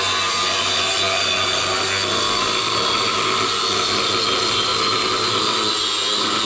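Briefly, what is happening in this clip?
Angle grinder with a new cut-off wheel cutting through the steel shell of a refrigerator compressor.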